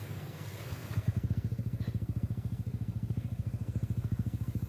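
Yamaha Vixion R's single-cylinder 155 cc four-stroke idling through its stock muffler with the internal baffles cut out, giving a mellow, bassy exhaust beat. The beat gets louder and more distinctly pulsed about a second in.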